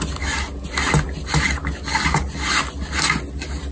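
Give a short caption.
Gloved hands rubbing and scraping around a metal tube cake pan full of chiffon batter: a series of soft, irregular strokes.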